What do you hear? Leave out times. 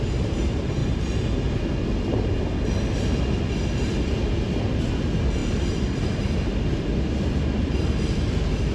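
Loaded container wagons of a departing freight train rolling past, a steady low rumble with wheels clicking rhythmically over the rail joints, growing slowly louder as the train picks up speed.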